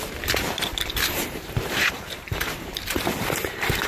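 Hiking boots stepping along a wet, muddy trail, a series of soft, uneven footfalls.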